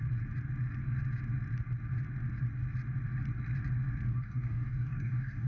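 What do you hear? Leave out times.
Steady rumble of wind and tyre noise on a camera riding along on a moving road bicycle.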